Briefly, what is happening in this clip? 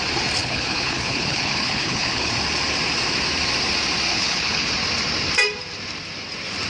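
Loud, steady noise from a tour bus running close by.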